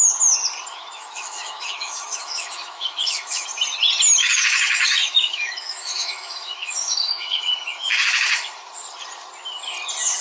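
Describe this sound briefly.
Many birds chirping, over a steady background hum of calls.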